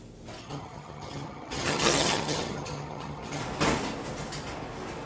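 An oven door opening and a metal baking tray of granola being pulled out of the oven. There is a noisy rush from about two seconds in, with a couple of sharp knocks.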